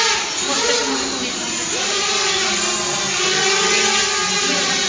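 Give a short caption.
Small 3D-printed multi-rotor copter's motors and 5-inch propellers whining in flight, several tones wavering up and down together as the throttle shifts.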